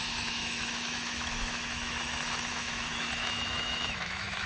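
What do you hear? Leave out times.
E-Flite F-16 Thunderbirds model jet's 70 mm electric ducted fan spooling up suddenly to a steady whine. It keeps running as the jet taxis away along the runway, its pitch stepping down and up several times with the throttle and growing fainter with distance.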